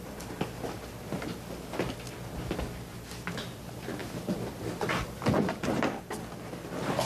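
Scattered footsteps and light knocks of suitcases being handled, with a denser run of knocks about five seconds in, over a steady low hum.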